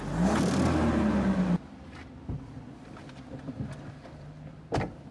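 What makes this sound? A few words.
car engine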